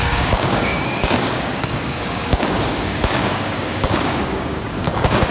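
Indoor arena pyrotechnics going off: a string of sharp bangs, about one a second, over a dense crackling and hissing of sparks.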